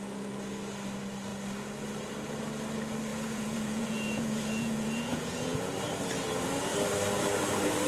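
Jet ski engine running at speed over the hiss of its spray, growing louder as it comes close. About four and a half seconds in its steady note breaks off and higher notes climb.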